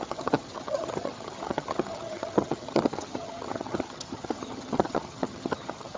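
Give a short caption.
Steady rain falling, with many irregular raindrops ticking close by on a hard surface.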